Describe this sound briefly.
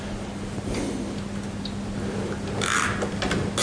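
Cable ties and plastic servo parts being handled: scattered small clicks and rustles.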